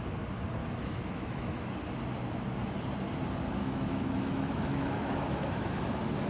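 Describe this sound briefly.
Steady road traffic noise, a continuous rush of tyres and engines, with a few faint engine tones that slide in pitch as vehicles pass.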